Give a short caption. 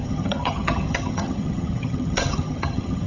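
Metal spoon stirring a thin cornflour-and-ketchup sauce in a glass bowl, with irregular light clinks and scrapes of the spoon against the glass.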